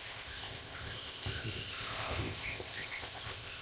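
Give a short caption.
Steady high-pitched drone of insects, with a few faint bird chirps.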